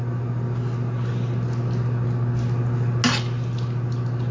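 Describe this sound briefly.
Steady low electrical hum from an electric cooktop heating a frying pan of squid in water.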